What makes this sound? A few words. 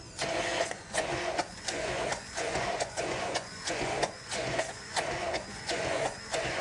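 immersion blender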